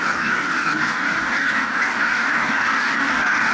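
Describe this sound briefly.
A large flock of ducks quacking all at once.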